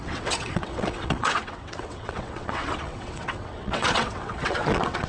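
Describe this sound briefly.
Irregular knocks and clatters of a stepladder being carried and set up against a tree.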